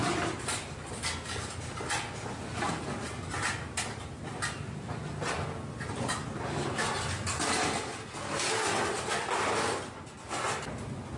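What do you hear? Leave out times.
Hand work on rough timber: irregular knocks and clatter.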